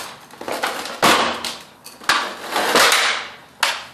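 A boot stomping on the plastic base of an upturned upright vacuum cleaner: a series of sharp cracking thuds, the loudest about a second in and about three seconds in, as the plastic floor deck is forced to break away from the body.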